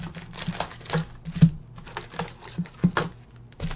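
Foil-wrapped trading card packs being handled and stacked: irregular crinkles of the wrappers and light clicks and taps as packs are set down on the table mat.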